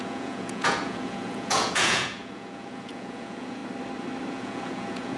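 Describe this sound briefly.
Metalwork on a steel chassis frame rail.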